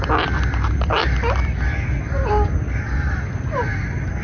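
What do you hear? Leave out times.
Indian ringneck parakeet giving a series of about six short calls, several of them sliding down in pitch.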